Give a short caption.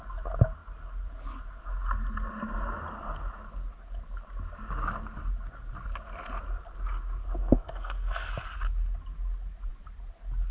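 Water sloshing and gurgling around a swimming diver, with a steady low rumble and a few sharp clicks.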